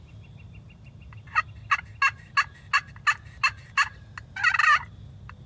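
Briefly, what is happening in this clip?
Wild turkeys calling.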